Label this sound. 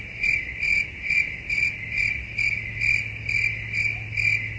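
cricket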